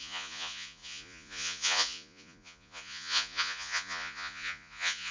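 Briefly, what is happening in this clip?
Dried ancho and guajillo chilies crackling and tearing as they are pulled open by hand and seeded over a bowl. The crackles are irregular.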